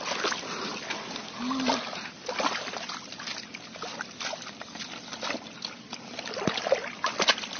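Hands digging and scooping wet mud and muddy water in a shallow hole, with irregular squelches, splashes and dribbles of water.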